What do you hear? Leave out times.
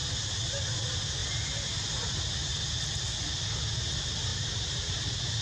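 Steady, unbroken high-pitched chorus of insects droning, over a low steady rumble.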